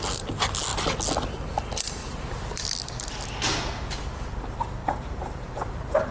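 Small clicks, knocks and scrapes of a filter-removal tool and gloved hands working the spin-on oil filter loose on a Honda four-stroke outboard, with a cloth rag rustling. Near the end comes a run of light ticks a few tenths of a second apart as the filter is turned by hand.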